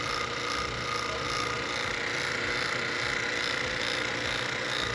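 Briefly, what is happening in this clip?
Refrigeration vacuum pump running steadily as it evacuates a ductless mini-split's refrigerant lines: a low mechanical hum with a hiss of air leaving the pump's exhaust port.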